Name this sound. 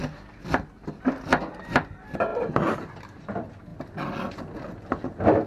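kitchen knife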